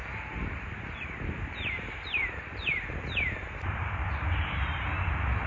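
A songbird whistling a run of five falling notes, about two a second, the first one faint, stopping about three and a half seconds in. A low background rumble runs underneath.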